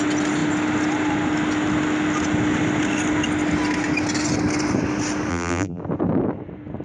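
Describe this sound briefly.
JCB JS220LC tracked excavator digging in rocky ground: its engine runs steadily under load with a steady hum, while the steel bucket scrapes and rocks knock and clatter.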